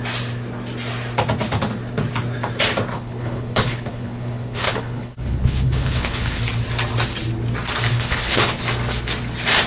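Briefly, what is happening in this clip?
Pen scratching on paper and sheets of paper rustling, with a steady low hum underneath.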